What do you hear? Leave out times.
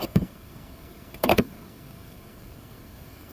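Light handling sounds of adhesive mounting strips and a plastic docking station: scattered small clicks and crackles.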